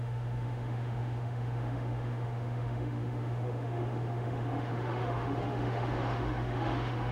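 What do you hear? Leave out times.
Electrolux LFE10 front-load washing machine draining, its drain pump running with a steady hum.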